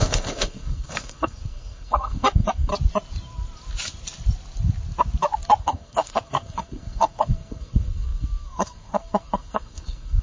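Chicken clucking in quick runs of short notes while being grabbed and held, with a burst of wing flapping in the first second and low thumps of scuffling underneath.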